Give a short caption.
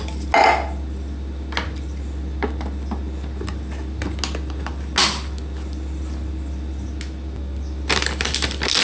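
A few sharp plastic clicks from a storage container's lid.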